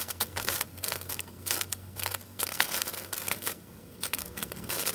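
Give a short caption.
A burning 15 cm colour sparkler crackling as it throws off sparks, a rapid, irregular stream of small sharp pops and fizzing.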